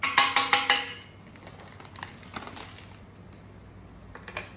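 A utensil knocking and scraping in a stainless steel pot while ingredients are mixed: a quick run of about six ringing metallic clinks in the first second, then a few lighter clinks and scrapes.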